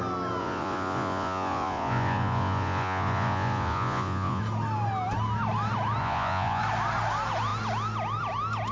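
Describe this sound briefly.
Several sirens wailing at once over a steady low drone, their pitches sliding up and down out of step.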